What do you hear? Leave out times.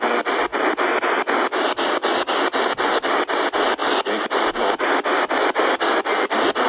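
P-SB7 spirit box sweeping through radio stations: a steady hiss of static chopped into rapid, even pulses by the scan.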